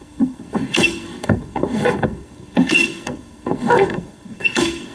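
Lawn mower engine being cranked over for a spark test, with its brake and kill-switch cable adjusted so it now makes spark. Sharp metallic clacks and short rattles come in pairs, the loudest about every two seconds.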